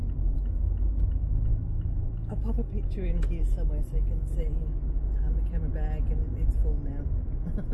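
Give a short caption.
Steady low road and engine rumble inside a moving car's cabin, with a woman's voice talking over it at intervals.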